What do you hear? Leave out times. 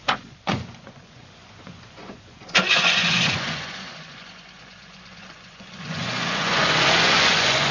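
A red Audi sedan: a few sharp clicks and knocks as it is boarded.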